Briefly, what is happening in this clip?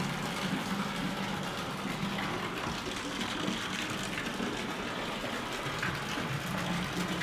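Steady rush of water pouring into the tunnel: groundwater coming in from the hills above.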